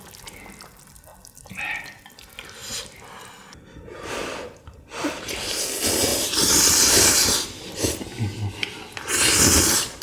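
Wet eating sounds of kimchi stew broth being slurped: faint clicks at first, then a long noisy slurp of about three seconds from about halfway in, and a shorter one near the end.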